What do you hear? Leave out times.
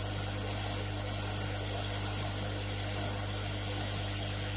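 Metcal hot air station blowing a steady hiss of hot air onto a RAM chip to melt its solder, over a steady low hum.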